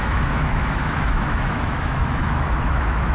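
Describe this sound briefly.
Outdoor ambience dominated by a steady low rumble of traffic, slowly getting quieter.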